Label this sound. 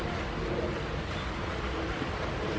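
boat engine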